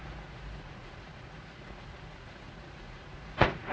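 Low steady hiss, then one sharp thump near the end as a foot strikes a football in a penalty kick.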